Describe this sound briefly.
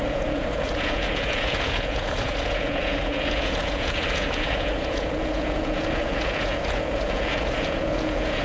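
Mountain bike rolling downhill on a snowy, icy road: a steady rush of tyres and wind on the microphone, with a steady drone-like hum over it.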